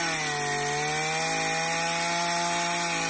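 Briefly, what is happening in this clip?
Handheld petrol earth auger's small engine running at high revs as the auger drills into the ground.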